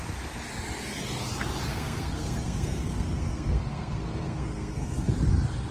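Steady rumble of distant vehicle traffic, with wind buffeting the microphone and a stronger gust near the end.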